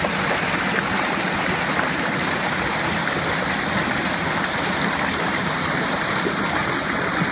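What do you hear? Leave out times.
Mountain creek rushing steadily, white water pouring and splashing over boulders.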